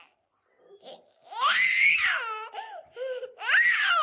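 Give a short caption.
Toddler laughing hard in repeated bouts of rapid, high-pitched 'ha-ha' pulses, about six bouts with short quiet breaks between them.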